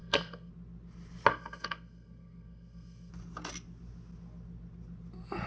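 Small sculpting hand tools clicking and knocking on a wooden workbench as they are put down and picked up: one sharp click, a quick clatter of several knocks about one and a half seconds in, then two softer knocks.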